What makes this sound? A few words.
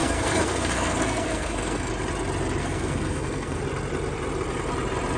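ATV engine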